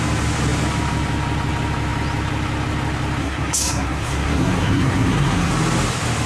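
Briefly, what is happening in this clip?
Isuzu Forward dump truck's diesel engine running while its hydraulic hoist raises the loaded tipper body to dump soil. The engine note shifts several times along the way.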